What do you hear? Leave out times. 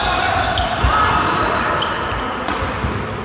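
Doubles badminton in a large, echoing sports hall: rackets striking the shuttlecock in sharp cracks again and again, over a steady bed of indistinct voices from players on the other courts.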